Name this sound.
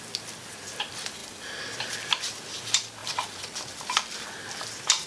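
engine bearing caps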